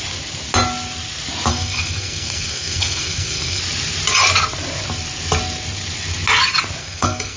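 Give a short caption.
Metal spatula stirring cauliflower florets in spice masala in a stainless steel kadai, over a steady sizzle of frying.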